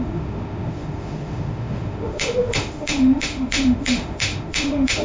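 A quick run of about ten sharp, evenly spaced clicks, about three a second, starting a little over halfway in.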